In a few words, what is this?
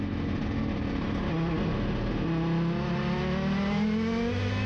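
car engine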